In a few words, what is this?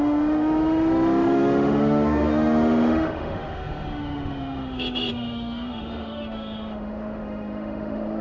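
motorcycle engine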